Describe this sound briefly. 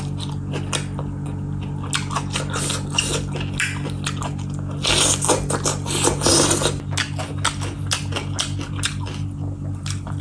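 Close-miked eating sounds: chewing and biting of mutton curry eaten by hand, irregular wet smacking and crunching.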